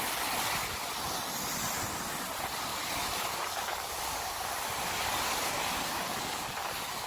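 Small sea waves breaking and washing up a sandy beach in a steady rush that swells and eases a few times, with wind buffeting the microphone.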